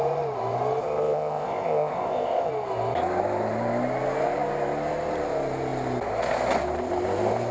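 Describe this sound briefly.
Lada Niva 4x4 engine revving hard over and over.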